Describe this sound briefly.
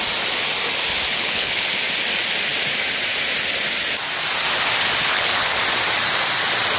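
Waterfall spilling down a rock face into a plunge pool.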